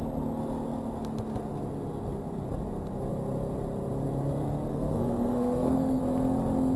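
Toyota GT86's 2.0-litre FA20 flat-four boxer engine heard from inside the cabin, pulling in second gear. The engine note eases a little as the revs drop through a corner, then rises and grows louder as the throttle opens again over the last few seconds.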